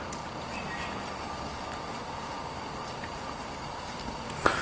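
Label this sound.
spray bottle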